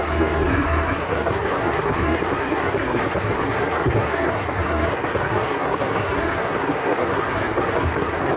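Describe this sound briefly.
Electric fan running steadily: an even rush of moving air over a low motor hum, with a couple of faint ticks.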